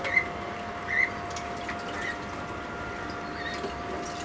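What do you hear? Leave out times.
Water dripping into an indoor rehabilitation pool: scattered small drip blips over a steady machine hum.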